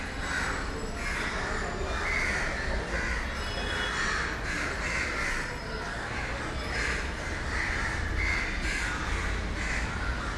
India, Mumbai, jyotiba Phule Market, Crawford meat market, crows, meat